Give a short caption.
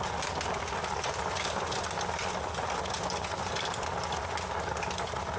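Fire crackling in a fireplace: many small, sharp pops and snaps at irregular intervals over a steady hiss.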